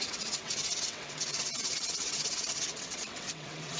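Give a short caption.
Scratchy rubbing as the steel head of an old ball-peen hammer is scoured by hand with an abrasive, in long strokes broken by short pauses.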